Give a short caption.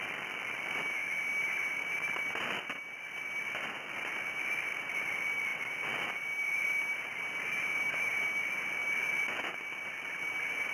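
Shortwave weather-fax (radiofax) signal from the Bangkok HSW64 meteofax station on 7395 kHz: a steady high whistling tone over a constant hiss of band static.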